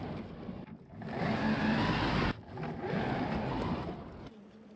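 3D-printed 1:10 scale RC KamAZ 6350 8x8 truck with a 4068-size brushless motor making hard full-throttle starts on snow: the motor and plastic drivetrain whine up in three surges while the tyres churn snow. The second surge cuts off suddenly and the sound dies down near the end.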